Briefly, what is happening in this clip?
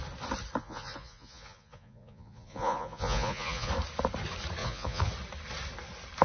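Crinkly fabric of a cat play tunnel rustling and crackling as a Savannah kitten scrambles about in it, with patters and scratches of paws on the fabric. The noise comes in irregular bursts with short quiet gaps between.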